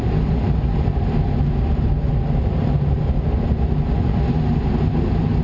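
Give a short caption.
Steady rush of air past a glider's cockpit in flight: an even, unbroken wind noise with a low rumble.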